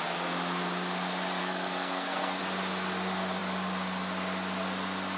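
EGO 56-volt self-propelled electric lawn mower's blade motor running at full speed, a steady whirring hum with the rush of the spinning blade. It echoes off the garage walls, which makes it sound louder than it is.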